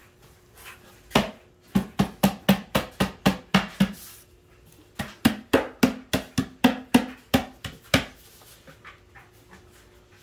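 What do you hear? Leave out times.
Hand blows knocking a melamine drawer-box panel down onto glued wooden dowels to seat the joint.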